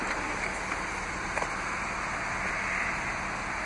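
Steady wind noise on the microphone, with a faint click about one and a half seconds in as the car's front door latch releases and the door swings open.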